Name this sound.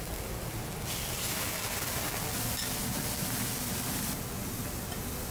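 sizzling griddle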